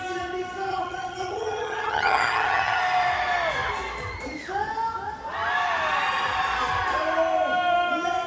St-Omer (Pas-de-Calais)
Ducasse - fête foraine
ambiance - extrait 2 - fin d'après-midi
Fostex FR2 + AudioTechnica BP425
Hauts-de-France, France métropolitaine, France, 27 February